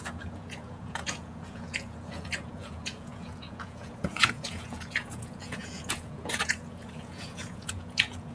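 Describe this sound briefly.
Close-miked eating: chewing and wet mouth sounds with many short clicks of a metal spoon on foam food trays, over a steady low hum.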